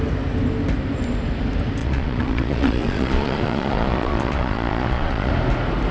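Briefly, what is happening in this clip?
Road traffic heard from a moving bicycle: the steady run of car and motorcycle engines over a low rumble.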